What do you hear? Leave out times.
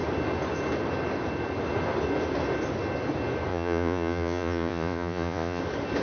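Loaded freight-train flatcars rolling past at speed: a steady rumble of steel wheels on the rails with a rhythmic clickety-clack and a faint, steady high whine.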